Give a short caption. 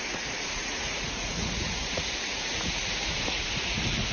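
Steady hiss of a mountain stream cascading over rock slabs.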